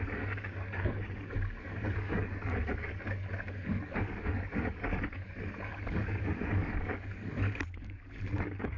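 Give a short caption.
Sea water rushing and splashing against a surfboard and the GoPro on its nose while the board is paddled and ridden on a wave. Under it runs a heavy, choppy rumble.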